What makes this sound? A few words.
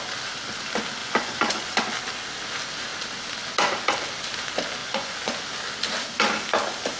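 frying pan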